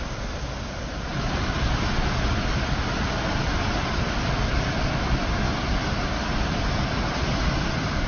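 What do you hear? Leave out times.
The Zambezi River plunging over Victoria Falls into the gorge.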